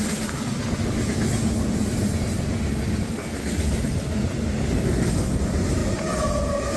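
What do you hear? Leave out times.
Freight train rolling past close by: a steady rumble of wheels on rail with repeated clacks over the rail joints.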